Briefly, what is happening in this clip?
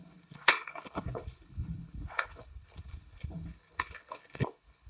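Chunks of raw jackfruit going into hot water in a metal kadai and being moved about, with watery splashes and scattered knocks against the pan.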